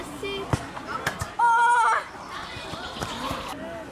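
Children calling and shouting, the loudest a held, high call about halfway through. A couple of sharp knocks come about a second in.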